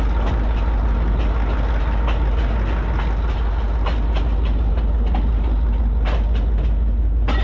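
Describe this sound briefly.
Diesel locomotive running along the line, heard from on board the engine: a steady, heavy low rumble with frequent clicks and rattles from the wheels on the track.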